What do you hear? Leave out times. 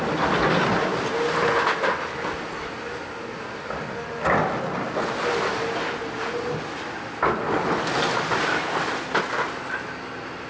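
Caterpillar hydraulic excavator demolishing a building: the machine runs with a steady whine that sags in pitch now and then, while its bucket tears at the walls with repeated crashes and crunches of breaking masonry and falling rubble.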